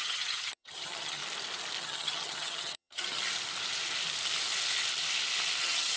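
Tomato pieces and whole spices sizzling in hot oil in a kadai as they are stirred with a metal spatula, mixed with steady heavy rain. The sound cuts out completely for a moment twice.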